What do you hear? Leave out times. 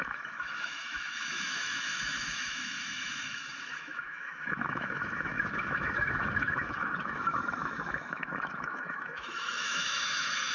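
Scuba diver breathing underwater through an open-circuit regulator.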